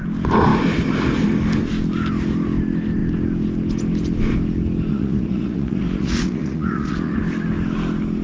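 Steady low motor drone with several even tones throughout, and faint short squeaks and ticks above it.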